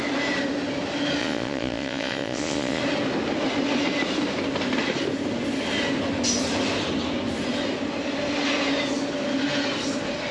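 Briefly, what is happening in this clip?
Freight train with diesel locomotives approaching and passing, their engines running loudly and steadily.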